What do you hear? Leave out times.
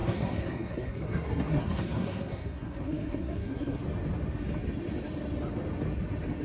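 Empty crude-oil tank cars rolling past.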